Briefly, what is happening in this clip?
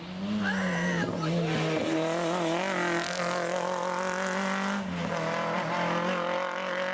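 Rally car engines at full throttle passing at speed, revving up through the gears with a dip in pitch at each shift.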